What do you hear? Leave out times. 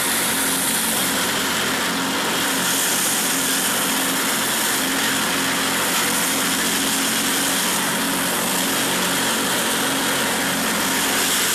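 Cub Cadet 1046 lawn tractor running steadily under load with its mower deck going through dry fallen leaves: an even engine drone with a constant rush of noise over it.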